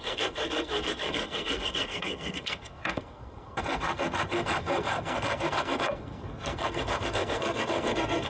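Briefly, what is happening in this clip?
Bundles of dry water reed rustling and scraping as they are handled and dropped.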